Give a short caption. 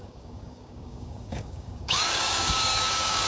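Cordless drill boring a tap hole into a hickory trunk, its motor whining in separate runs.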